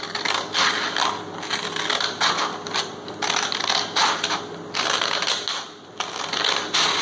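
Scissors cutting through a sheet of paper along a line: a run of short, crisp snips, a few a second, with a brief pause about six seconds in.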